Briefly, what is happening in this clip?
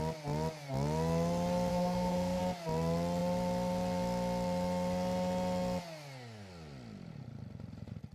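Mitsubishi TL261 two-stroke brush-cutter engine, just started, idling.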